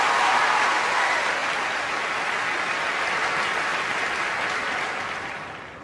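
Large audience applauding, the clapping dying away over the last two seconds or so.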